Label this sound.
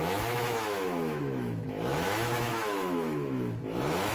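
motorcycle engine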